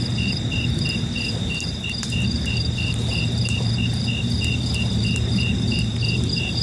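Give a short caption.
Night insects chirping in a steady, even pulse, over a continuous high trill. Faint crackles come now and then from a wood campfire.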